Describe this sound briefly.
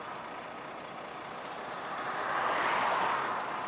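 Motorway traffic.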